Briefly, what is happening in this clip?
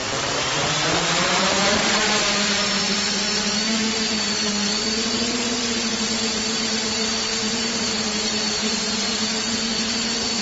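The brushless motors and propellers of a DJI S550 hexacopter spinning up for takeoff, heard close up from the camera on its frame.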